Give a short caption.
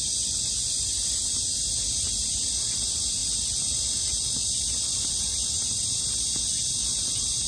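Steady, high-pitched chorus of insects, unbroken throughout, with a low rumble underneath.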